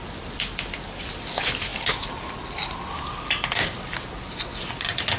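Small sharp metal clicks and scrapes of a pick prying a retaining clip out of the end of a forklift power steering cylinder: a few separate ticks, a faint thin squeak in the middle, then a quick run of clicks near the end.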